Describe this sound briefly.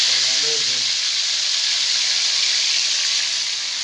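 Raw chicken pieces frying in hot oil in a skillet: a loud, steady sizzle.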